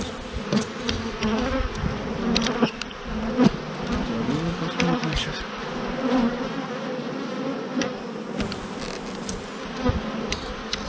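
Honeybees buzzing thickly around an opened hive, with single bees humming close past in wavering tones. These are bees the beekeeper calls extremely aggressive. Scattered sharp clicks and knocks come from wooden frames being pried loose with a hive tool and lifted out.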